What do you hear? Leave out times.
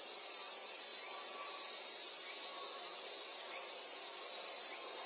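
A dense, steady chorus of insects, a shrill high-pitched drone with no breaks.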